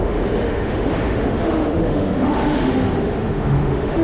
hotel carlton hall dentrée
enregisté sur ares bb le 13 fevrier 2010
Cannes, France